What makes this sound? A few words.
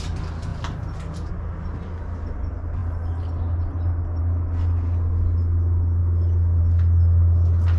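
hum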